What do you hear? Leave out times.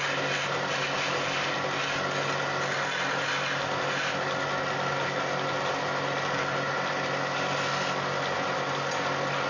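Small wood lathe running steadily while a hand-held chisel cuts into a spinning wooden spindle blank.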